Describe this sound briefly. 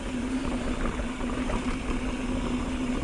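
Mountain bike riding fast down a dirt truck trail. There is continuous wind on the helmet-camera microphone, tyres rolling over dirt and rock, and knocks and rattles from the bike over bumps, under a steady buzz from the bike.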